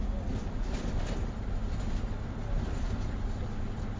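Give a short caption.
Diesel engine of a Leyland Titan PD3 double-decker bus running steadily while the bus is under way, heard from inside the lower deck as a loud, deep drone with road noise.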